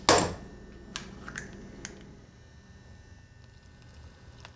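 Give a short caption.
Cake-mix packaging crinkling and tearing as the box and its inner bag are opened.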